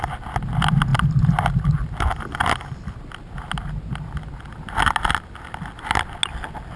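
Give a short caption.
Scuba regulator exhaust bubbles from a diver breathing underwater.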